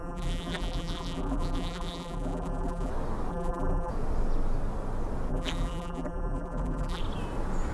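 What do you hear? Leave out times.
Outdoor ambience.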